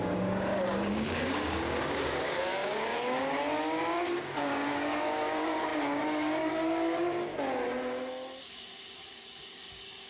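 Turbocharged 2017 Ford Mustang making a drag-strip pass. The engine's pitch climbs hard, breaks at a gear shift about four seconds in and climbs again, then falls away and turns faint near the end as the car runs off down the track.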